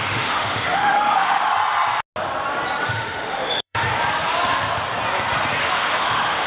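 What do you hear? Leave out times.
Basketball game sound in a sports hall: spectators shouting and chattering over a basketball bouncing on the court floor.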